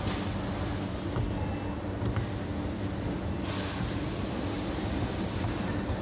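Steady background rumble and hum of machinery. A loud hiss joins it for about two seconds midway, and there are a few light clicks.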